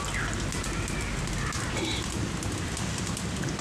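Chopped fig fruit tipped from a bowl into hot water in a large metal wok, with a splash at the start, then scattered crackles from the wood fire under the wok. Birds call faintly in the background.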